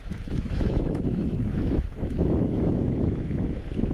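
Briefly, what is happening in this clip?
Mountain bike ridden fast over a dirt trail: a loud, uneven rumble of tyre and wind noise, with scattered knocks and rattles as the bike goes over rough ground.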